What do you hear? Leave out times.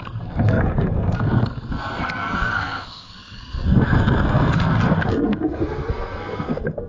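Scuba diver's breathing heard underwater through the camera housing: a rush of bubbles at entry.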